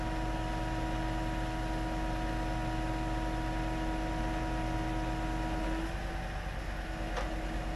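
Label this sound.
truck engine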